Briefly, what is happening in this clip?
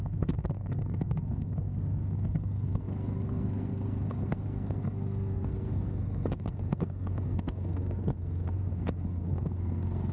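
Royal Enfield Scram 411's single-cylinder engine running steadily at cruising speed, a low, even hum with scattered sharp clicks over it.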